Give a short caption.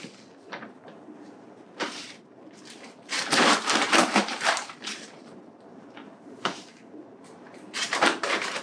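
Potting soil being scooped out of its plastic bag and poured from a hand scoop into a plant pot: three bursts of crinkling, rustling noise.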